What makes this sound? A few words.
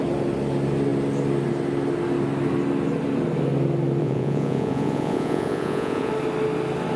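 diesel train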